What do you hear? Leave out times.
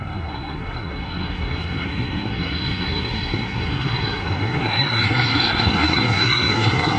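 Boeing 767 jet airliner on final approach.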